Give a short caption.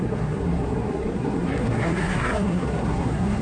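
Airbus A321-131's IAE V2530 turbofan engines heard from inside the cabin during the takeoff roll: a steady engine hum over the rumble of the wheels on the runway.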